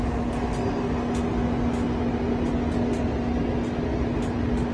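Butter sizzling around crab-stuffed lobster tails in a cast iron skillet: a steady hiss with faint scattered pops, over a steady low hum.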